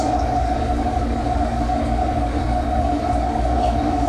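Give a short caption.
Portable dishwasher's motor and pump running, heard from inside the tub: a steady, loud hum with a low rumble and a couple of held tones, with scattered faint ticks over it.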